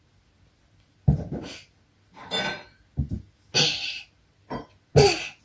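A child's short, breathy exhalations and effort sounds while exercising, about half a dozen in a row, the loudest about four and a half seconds in.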